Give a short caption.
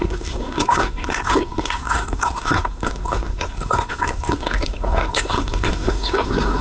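A person eating: crunchy bites and chewing, with many short crisp crackles.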